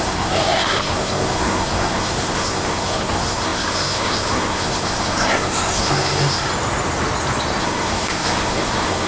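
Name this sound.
birds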